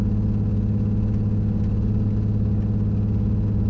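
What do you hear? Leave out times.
Regional train's diesel engine humming steadily, heard from inside the carriage.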